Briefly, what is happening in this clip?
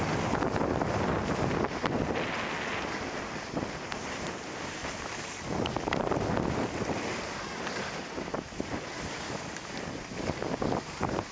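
Wind rushing over the microphone of a skiing camera, with the hiss and scrape of skis running over packed snow, rising and falling in uneven surges.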